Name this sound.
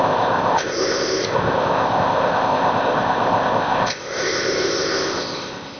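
vacuum cleaner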